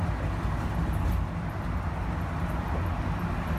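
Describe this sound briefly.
Inside a 2013 NABI 42-BRT transit bus cruising at freeway speed: a steady low drone from its Cummins Westport ISL G natural-gas engine mixed with tyre and road noise, without a break.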